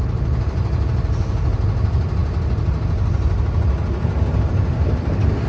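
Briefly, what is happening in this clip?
Steady low engine rumble with an even wash of vehicle noise.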